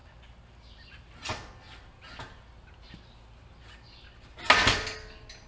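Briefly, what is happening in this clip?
Heavy steel parts of a homemade sawmill saw head clanking and knocking against the steel frame while the head is moved on an engine hoist.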